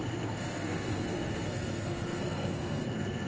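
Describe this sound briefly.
Fighter jet engines running at taxi power: a steady rush with a high whine held on a few steady pitches.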